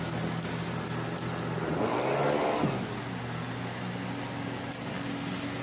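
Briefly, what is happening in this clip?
Miele canister vacuum cleaner running steadily as its floor head is pushed across a rug, with debris clicking and rattling as it is sucked up the wand.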